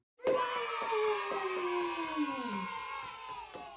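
A group of children cheering a long "yay" together, starting suddenly about half a second in, the voices sliding down in pitch and fading out near the end.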